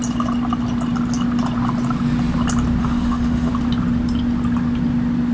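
Water from an LG refrigerator's door dispenser pouring in a thin, steady stream into a metal cup, over a constant low hum.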